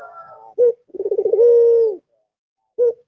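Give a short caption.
Albino Barbary dove (puter) cooing.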